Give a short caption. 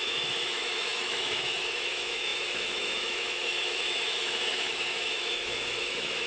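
Electric hand mixer running steadily at one speed, its beaters whipping cream in a plastic basin.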